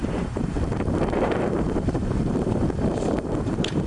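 Wind buffeting the camera microphone: a steady low rumble. A single sharp click comes just before the end.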